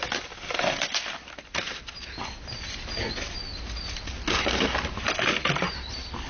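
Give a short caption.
Dog attacking a plastic plant pot on snowy ground: a busy run of irregular knocks, scrapes and crunches as the pot is shoved and tipped over and the dog's paws work the snow.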